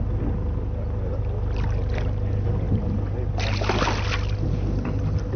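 A landing net scooping a hooked cod out of the sea: a few small splashes, then one loud splash of churned water about four seconds in, over the steady low hum of the boat's engine.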